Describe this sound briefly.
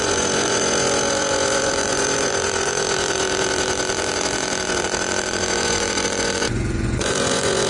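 Pneumatic air hammer with a punch bit hammering a seized steel steering spindle down out of a garden tractor's front axle.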